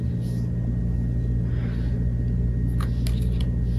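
Steady low hum of room noise, with a few faint light clicks of tarot cards being handled, twice close together about three seconds in.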